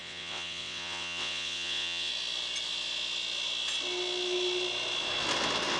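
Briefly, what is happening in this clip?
Iced-over Copeland reciprocating compressor in a wall-mounted heat pump, humming steadily with a faint high whine.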